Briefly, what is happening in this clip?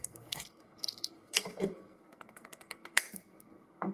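Eggs cracked one by one with sharp taps on the shell, dropping into a glass bowl.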